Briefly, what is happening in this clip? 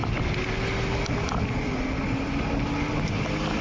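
Porsche flat-six engine heard from inside the cabin while the car is driven hard, its pitch rising again and again as it accelerates through the gears, over steady road and wind noise.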